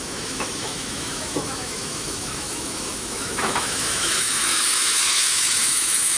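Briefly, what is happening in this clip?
Steam locomotive rolling slowly by with a low rumble and a few sharp clicks from the wheels.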